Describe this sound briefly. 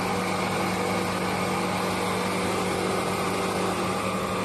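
Railway junior tamper running steadily.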